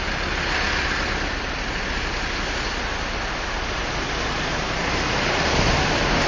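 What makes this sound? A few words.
diesel engine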